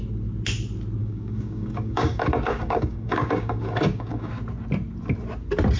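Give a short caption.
Irregular plastic clicks and knocks of bulb sockets being pushed and twisted into a car's taillight housing during a bulb change.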